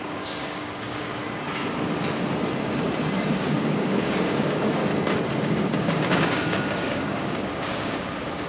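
A car body on its carrier rolling along a roller conveyor: a steady rumble with clattering clicks, growing louder toward the middle and easing off near the end.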